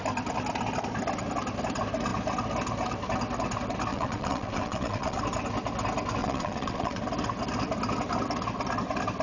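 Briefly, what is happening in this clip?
A 1967 Corvette's 427 cubic-inch Tri-Power V8 idling steadily.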